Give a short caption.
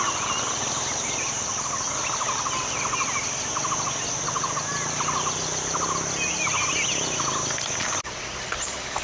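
Forest ambience: a steady high insect drone.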